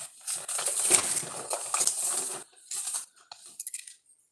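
Hands rummaging through a pile of small thrift-store jewelry: a dense rustling and crinkling for the first couple of seconds, then a few light clicks and clinks of small pieces that die away near the end.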